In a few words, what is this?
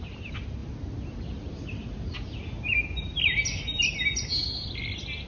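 bird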